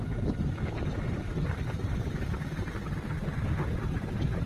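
Motorcycle being ridden along a road: a steady low rumble of the engine and wind buffeting the microphone.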